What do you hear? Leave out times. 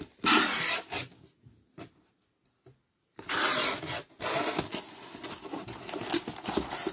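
A cardboard shipping box being opened by hand and a boxed figure set slid out of it, cardboard and packaging rustling and scraping.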